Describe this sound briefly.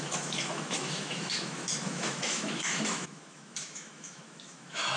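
A person slurping and chewing instant noodles eaten with chopsticks: irregular wet slurps and mouth smacks, a few louder slurps standing out, over a steady hiss.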